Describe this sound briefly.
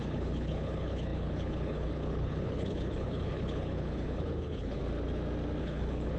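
Dune buggy engine running steadily at driving speed, very loud, heard from the buggy's own roll cage, with faint ticks and rattles over it.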